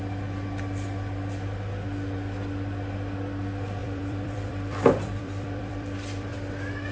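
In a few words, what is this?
knock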